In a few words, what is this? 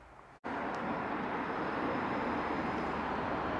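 vehicle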